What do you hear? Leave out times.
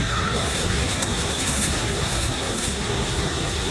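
Steady outdoor background noise with a faint high steady whine, and scattered soft crackles of dry leaf litter as monkeys scuffle on it.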